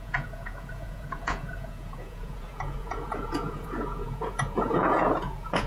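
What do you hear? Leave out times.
Cables being handled and plugged into a game console.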